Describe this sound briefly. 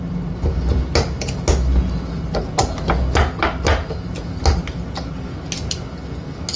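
Metal fork and spoon clicking and tapping against a bowl as they prick and turn pieces of raw pork in a wet marinade.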